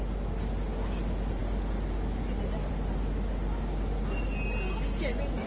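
SMRT MRT train running on the elevated track, a steady low rumble. A brief high-pitched squeal comes in near the end.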